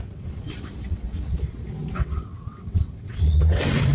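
Birds chirping, a high-pitched twittering from about half a second in until about two seconds in.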